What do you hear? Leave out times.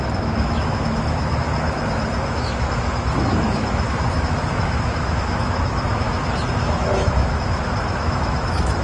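Steady backyard ambience: a continuous high insect trill, cricket-like, over a low background rumble, with scattered short bird chirps throughout.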